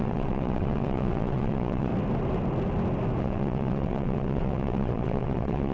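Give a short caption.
Laverda M305 combine harvester running while cutting and threshing barley: a loud, constant drone of engine and threshing machinery that keeps an even pace throughout.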